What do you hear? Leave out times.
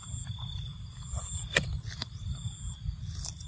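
Forest ambience: an insect chirping in short, evenly repeated high pulses over a steady low wind rumble. Scattered sharp clicks and crunches fit a macaque chewing food close by.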